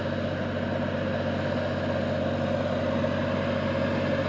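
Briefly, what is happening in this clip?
Allis-Chalmers 8550's turbocharged 731 cubic inch diesel engine running steadily under load while pulling a disk through the field. It grows steadily louder as the tractor approaches.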